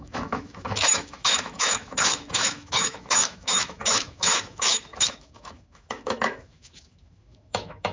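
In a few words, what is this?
ratchet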